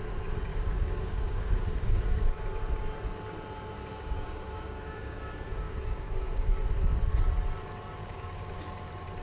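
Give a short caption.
Electric mixer running steadily, beating a cream cheese filling until smooth.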